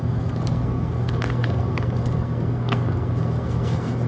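A few faint, irregular crinkles and ticks as a seasoning packet is torn open and shaken out over a bowl of cut okra, over a steady low hum.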